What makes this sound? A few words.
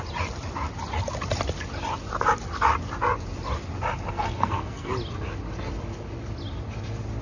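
dog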